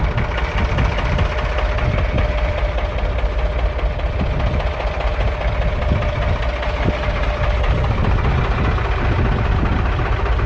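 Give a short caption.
The three-cylinder diesel engine of a 1966 David Brown 880 Selectamatic tractor idling steadily.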